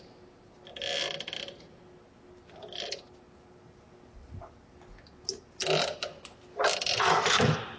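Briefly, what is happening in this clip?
Rubber V-belts being worked by hand onto the multi-groove motor pulley of a Colchester Triumph 2000 lathe: irregular clicks and light knocks as the belts and pulley are handled, with a few longer rubbing scrapes.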